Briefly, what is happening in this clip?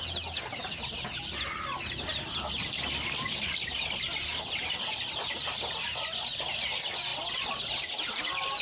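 A pen of young chickens peeping constantly in high-pitched chirps.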